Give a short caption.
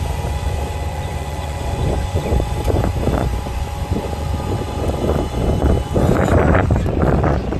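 An RV's powered leveling jacks retracting: a steady motor drone with a faint whine.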